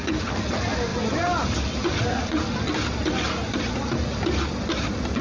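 A metal spatula striking a karahi in a steady rhythm, about two and a half strokes a second, as food is stir-fried, over a low steady rumble.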